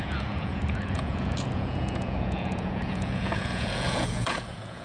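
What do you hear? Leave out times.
Skateboard wheels rolling on concrete with a steady low rumble, broken by sharp clacks of the board striking the ground.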